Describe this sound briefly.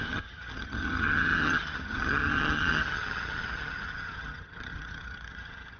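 KTM dirt bike engine running under way through sand, heard from the rider's position.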